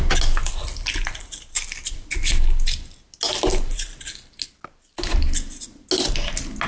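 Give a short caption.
Crispy baked baguette crust crackling as it is broken and eaten.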